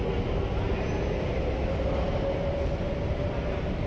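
MRT train running behind the platform screen doors: a steady low rumble with a hum that rises slightly in pitch and then holds, echoing in the underground station.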